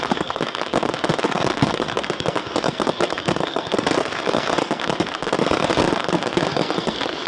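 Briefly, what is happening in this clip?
Fireworks going off in rapid, unbroken succession: a dense stream of bangs, pops and crackle as aerial effects launch from the ground and burst overhead. A few short whistles come and go over it.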